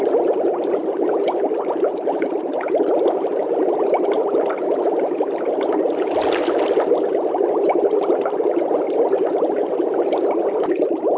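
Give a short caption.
Steady, muffled bubbling water, a dense continuous churn without pauses.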